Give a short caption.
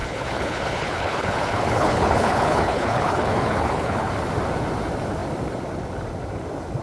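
Sea waves breaking and washing up a pebble beach: a steady rushing surf that swells and eases.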